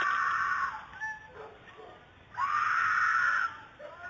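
A woman screaming in distress, picked up by a doorbell camera's microphone: one long, high scream right at the start and a second about two and a half seconds in, each lasting about a second.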